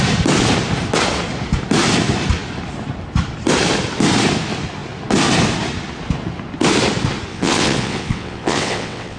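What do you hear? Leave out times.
Fireworks display.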